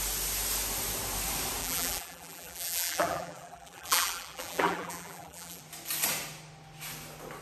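Plastic stretch wrap rustling and crinkling as it is pulled off a new refrigerator, followed by several sharp knocks and clatters, about one a second, from about three seconds in, as the fridge and its packing pieces are handled.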